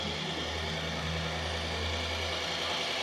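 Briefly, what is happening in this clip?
Electric drive motor and gearbox of a radio-controlled 6x6 tipper truck whining as it drives, the pitch rising and falling with its speed. A low steady hum runs underneath for much of the time and fades out in the later part.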